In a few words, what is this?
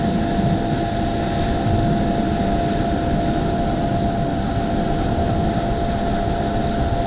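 motorboat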